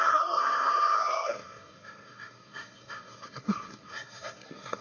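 A dog's high, drawn-out whine or howl lasting about a second and a half, steady in pitch and dipping as it ends. After it come only faint short sounds.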